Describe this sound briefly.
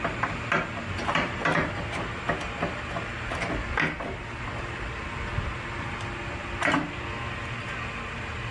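Front servo parts clicking and knocking against the 47RE transmission case as the servo is fitted into its bore: a handful of short, sharp knocks.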